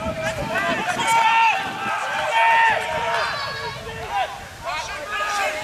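Several voices shouting across a rugby pitch from players and touchline spectators, short high calls overlapping one another throughout, over a low rumble of wind on the microphone.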